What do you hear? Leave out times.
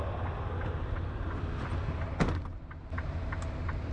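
Semi-truck diesel engine idling.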